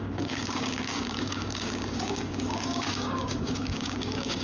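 Glossy trading cards rustling and crackling as fingers handle them close to the microphone, with one sharper click about three seconds in.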